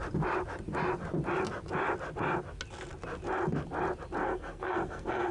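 Bee smoker's hand bellows being pumped, puffing air in a steady rhythm of about two puffs a second. It is fanning the fire in the firebox to get the fuel burning strongly and build smoke.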